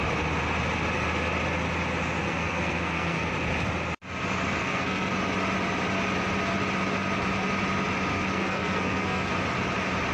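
Hino AK3HR bus engine running under way, heard from inside the cab with steady road and drivetrain noise. About halfway through, the sound cuts out for a moment, then a steady engine hum follows as the bus climbs a hill.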